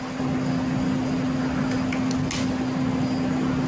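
A steady low hum over faint room hiss, with one sharp click about two and a half seconds in.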